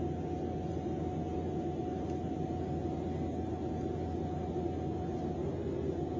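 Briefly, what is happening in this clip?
Airliner cabin noise on approach with the main landing gear extended: a steady rush of engines and airflow with a steady low drone.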